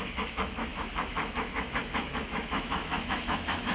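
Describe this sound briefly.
Four-cylinder GWR Castle class 4-6-0 steam locomotive 7029 Clun Castle working hard, its exhaust beating in a fast, even chuff that grows steadily louder as it approaches.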